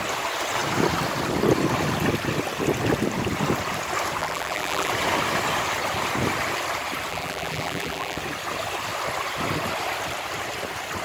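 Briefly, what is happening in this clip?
Small sea waves lapping and washing in over the stones at the water's edge, a continuous wash of water that swells and eases.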